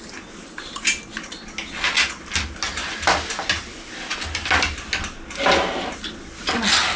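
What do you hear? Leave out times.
Scattered clinks and scrapes of metal grooming tools, a mat-breaking tool and a steel comb, handled and set down on the grooming table, over a faint low hum.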